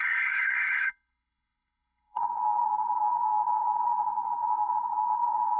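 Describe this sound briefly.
Emergency Alert System SAME header.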